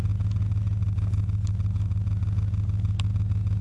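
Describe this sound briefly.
1998 Dodge Ram 1500's 5.9L V8, fitted with headers, idling steadily at about 900 rpm, heard from inside the cab.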